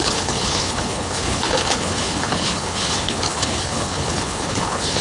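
Scattered light clicks and taps from makeup items being handled, over a faint steady hiss.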